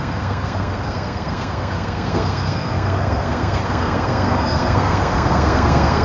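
Outdoor night ambience: a steady low rumble of idling cars under a faint, steady high trill of insects such as crickets, slowly growing a little louder.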